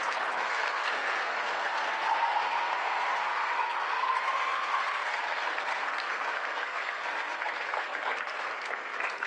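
Audience applauding steadily, the clapping thinning out and dying away near the end.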